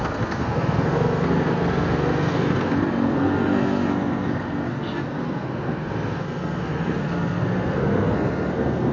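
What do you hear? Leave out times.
Onboard sound of a Suzuki Smash underbone motorcycle riding in town traffic: steady wind rush on the microphone over the running small four-stroke single-cylinder engine.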